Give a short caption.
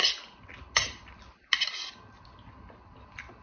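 Metal chopsticks clicking and scraping on a stainless steel plate while picking up leftover noodles, in runs of quick clicks with pauses between.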